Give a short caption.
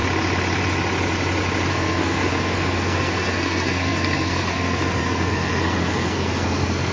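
Eicher 485 tractor's three-cylinder diesel engine running steadily under load as it drives a thresher through its PTO shaft.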